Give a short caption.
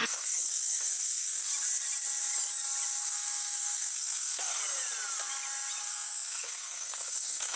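Metalworking tool on stainless-steel sheet.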